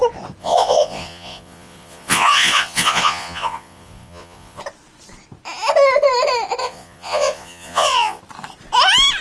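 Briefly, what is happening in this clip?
A toddler babbling and laughing in several short, high-pitched bursts with quiet gaps between them.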